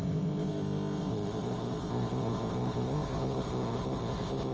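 Steady electrical mains hum in the audio feed, a stack of even tones, slowly growing louder.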